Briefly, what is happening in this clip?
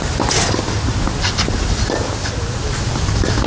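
Tennis play on a clay court: sharp knocks of the ball off rackets and court.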